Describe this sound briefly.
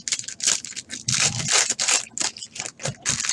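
Foil trading-card pack wrappers being torn open by hand, and the cards' clear plastic inner sleeve crinkling.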